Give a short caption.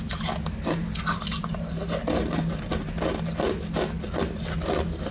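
Chunks of ice being bitten and crunched in a person's mouth.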